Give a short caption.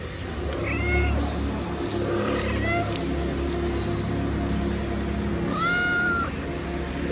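Tabby kittens meowing over and over.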